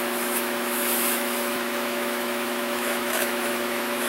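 Steady electrical hum made of a few unchanging tones, with one faint light tick about three seconds in.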